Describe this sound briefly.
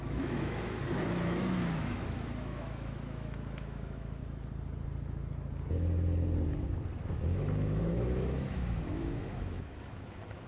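Sports cars' engines as they pull away one after another at low speed, Mazda MX-5 roadsters among them.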